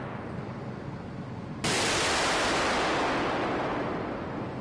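A Stryker Mobile Gun System's 105 mm cannon firing: a sudden, very loud blast about two seconds in, its rumble dying away slowly over the next two to three seconds. A sharper, shorter bang is heard at the very start.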